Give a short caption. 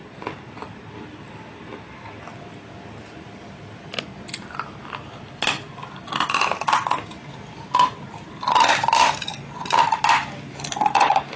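Close-miked chewing of baked terracotta clay lamp pieces.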